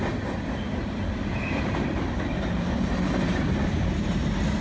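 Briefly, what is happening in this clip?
Freight train cars rolling past at close range: a steady rumble of steel wheels on rail, with clicking as the wheels cross rail joints.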